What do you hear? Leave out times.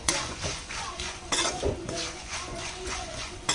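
Metal spatula stirring and scraping a tempering of peanuts, cashews and dals in oil around a metal kadhai, with irregular scrapes and clinks over a light sizzle.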